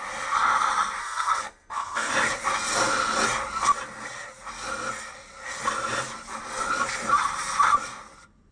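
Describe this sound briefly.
Compressed-air blow gun hissing in long, uneven bursts, drying a freshly solvent-flushed oil passage at a diesel engine's main bearing and clearing out metal chips.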